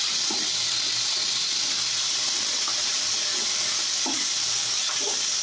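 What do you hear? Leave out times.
Onions, tomatoes and fenugreek leaves frying in hot oil in a metal kadai: a steady sizzling hiss, with a steel spoon stirring and scraping against the pan several times.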